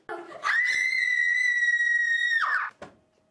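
A person's loud, high-pitched scream that sweeps up at the start, is held steady for about two seconds, then drops away.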